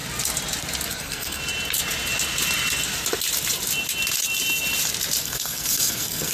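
Clear plastic shrink-wrap crinkling and tearing in irregular crackles as it is peeled off a cardboard binoculars box by hand, over a steady low hum.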